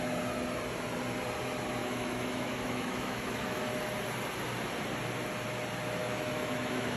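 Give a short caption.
Shark upright vacuum cleaner running steadily on carpet, with a faint steady hum over its airflow noise.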